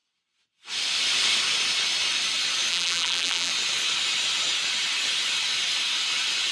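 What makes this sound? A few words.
hiss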